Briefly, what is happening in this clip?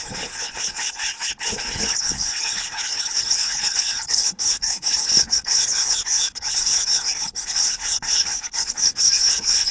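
Blue tit nestlings begging for food from a parent at the nest.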